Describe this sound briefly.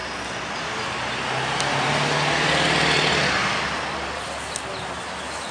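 A car driving past.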